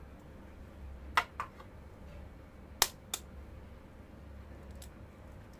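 Sharp taps of an egg knocked against a hard edge, four in two pairs about a second and a half apart, then a lighter crack near the end as the shell is broken open over a glass bowl.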